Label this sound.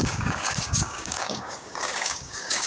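dog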